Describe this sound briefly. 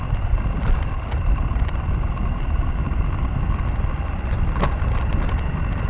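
Motorcycle engine running steadily while riding on a rough dirt road, with heavy wind rumble on the microphone and scattered clicks and knocks.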